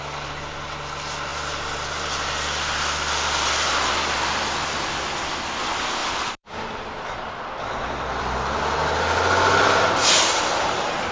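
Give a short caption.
Kenworth road trains passing one after another, diesel engines running heavily with tyre and road noise.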